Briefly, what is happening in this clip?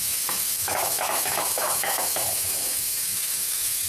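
Marinated chicken pieces sizzling as they are laid one by one into hot mustard oil on a tawa to shallow-fry.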